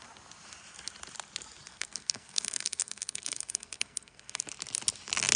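Protective plastic film being peeled off a new headlight lens: a run of sharp crackles that grows denser, ending in a loud tearing rip near the end.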